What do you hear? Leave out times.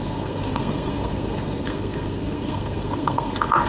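Shetland sheepdog puppy eating from a bowl: sparse crunching and small clicks.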